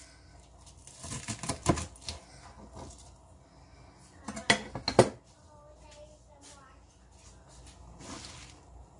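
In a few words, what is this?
knife chopping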